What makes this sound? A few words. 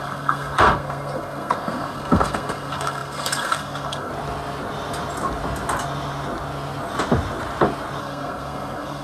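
mat cutter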